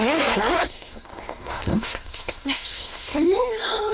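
Wordless voices: a wavering vocal exclamation in the first second, then a long drawn-out 'oh' near the end, with scattered rustling and clicks between.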